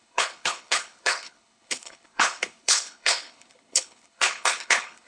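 One person clapping her hands, about sixteen sharp claps in an uneven rhythm, some coming in quick runs of two to four.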